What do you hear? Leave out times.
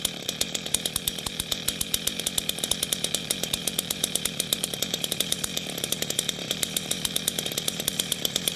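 A 62cc two-stroke chainsaw with an adjustable muffler exit, idling steadily on its first run with the modified exhaust.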